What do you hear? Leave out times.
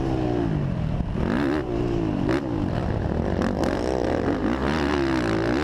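Racing ATV's engine heard from onboard, revving up and falling back again and again as it is ridden hard around a motocross track.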